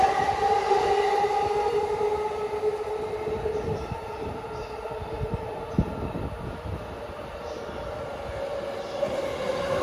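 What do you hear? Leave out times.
Electric commuter trains, including a JR East E233 series, running past on the tracks. A motor hum slides up and down in pitch over the rumble of wheels on rail, with clicks at the rail joints.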